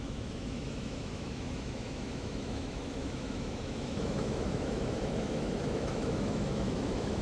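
Steady low rumble and hiss of indoor background noise in a large building, growing a little louder about halfway through, with no distinct events.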